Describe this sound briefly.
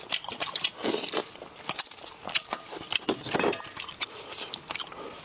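Close-miked mukbang eating: wet chewing, lip-smacking and slurping of saucy food, as a steady run of sharp clicks and smacks.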